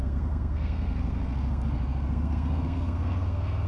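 Harley-Davidson Low Rider ST's Milwaukee-Eight 117 V-twin running under way, a loud, steady pulsing exhaust note that rises slightly in pitch near the end as the engine speeds up.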